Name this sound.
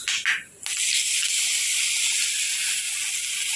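sizzling oil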